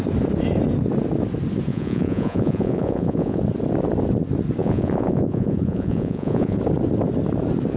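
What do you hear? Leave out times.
Wind buffeting the microphone, a dense low rumble with gusts.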